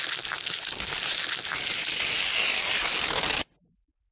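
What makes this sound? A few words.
paper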